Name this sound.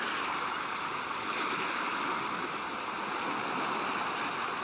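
waves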